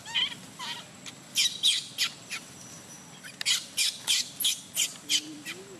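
Baby monkey squealing: many short, high-pitched cries that drop in pitch, coming in quick runs.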